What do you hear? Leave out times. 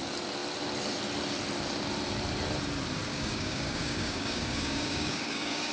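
Jet airliner engines heard from beside the runway. First a distant jet climbs away after take-off with a steady whine.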